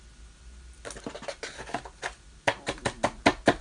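Baseball cards being handled: a run of short sharp clicks and taps starting about a second in and coming faster and louder near the end.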